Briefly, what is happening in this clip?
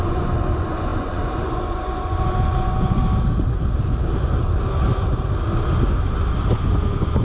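Heavy wind noise buffeting an action camera's microphone while cycling at speed.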